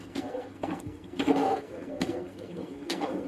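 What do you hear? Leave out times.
Metal spoon stirring a thick, wet chicken masala in a large metal pot.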